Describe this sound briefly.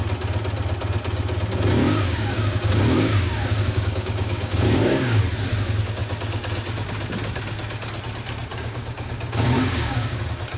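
BMW R1100S air/oil-cooled boxer twin idling steadily, with short throttle blips that rise and fall back to idle.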